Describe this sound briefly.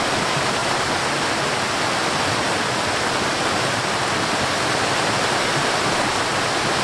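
A waterfall's rushing water, loud and unchanging.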